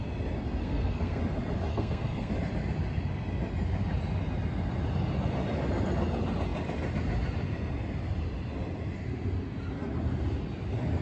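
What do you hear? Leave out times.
Freight train of intermodal well cars and double-stack container cars rolling past: a steady rumble of steel wheels on the rails with clickety-clack over the rail joints.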